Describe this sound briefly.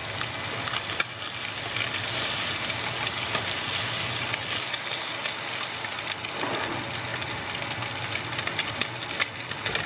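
Fish fillets frying in oil and butter in a nonstick pan: a steady sizzle with small spatters, and a slotted spatula now and then tapping or scraping the pan. Under it runs a steady low hum.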